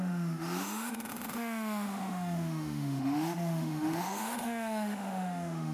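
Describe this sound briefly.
A car engine revved over and over.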